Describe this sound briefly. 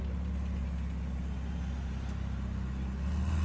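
Car engine running with a deep, low note, its pitch stepping up and down as it revs.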